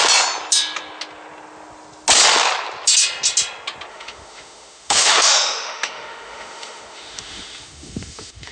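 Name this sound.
pistol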